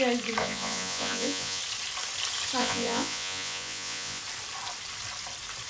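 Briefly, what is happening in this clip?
Sliced onions sizzling in hot oil in a non-stick frying pan, stirred with a wooden spatula that knocks against the pan now and then.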